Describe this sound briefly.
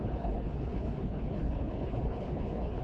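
Tuen Ma Line metro train running along an underground platform behind the screen doors.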